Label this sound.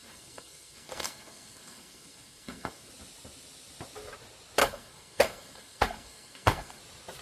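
stream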